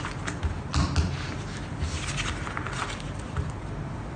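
Playing cards being handled and gathered from a felt table into a stack, with a few light clicks and taps: the sharpest about a second in, a smaller one just after it, and another near the end.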